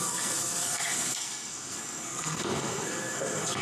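A 50 kJ CNC die-forging hammer working a connecting-rod forging: a steady hiss stops about one and a half seconds in, then a few sharp metallic blows ring out, the loudest near the end.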